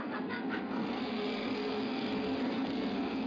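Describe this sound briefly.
JR Kyushu 305 series electric train running in the subway tunnel: steady wheel and track noise, with a motor hum held at one pitch from its permanent-magnet synchronous drive.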